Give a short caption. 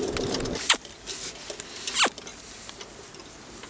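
Pony-drawn cart rattling and clattering continuously as the pony pulls it along, with fast irregular clicks from the frame and fittings.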